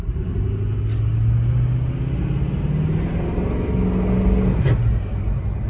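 Ford 6.0 Powerstroke V8 turbodiesel in a 2005 F350 accelerating under throttle, its note climbing steadily for about four seconds and then dropping about four and a half seconds in, as the automatic transmission shifts up. Heard from inside the cab with the rear window open; the exhaust has a catalytic converter but no muffler.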